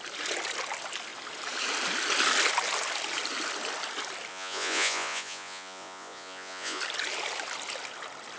Rivedoux-Plage, France - The sea
Sound of the sea at the quiet Rivedoux beach.